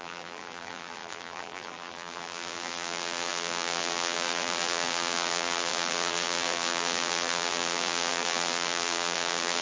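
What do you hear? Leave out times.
Water rushing steadily.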